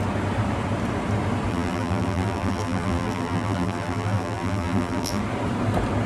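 Kitchen exhaust fan running steadily with a low hum, with a single sharp click a little past halfway.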